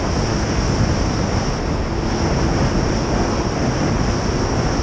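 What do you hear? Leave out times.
Snowmobile running at steady cruising speed over packed snow, its engine and track drone heard under heavy wind rush on the microphone, with a steady high whine above.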